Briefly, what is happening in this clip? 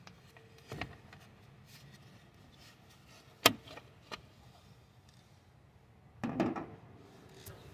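Plastic side mirror cover being pried off its clips with a flathead screwdriver.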